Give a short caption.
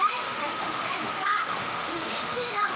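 A girl's voice in a few short bursts of talk or laughter over a constant, fairly loud background hiss with a faint steady whine.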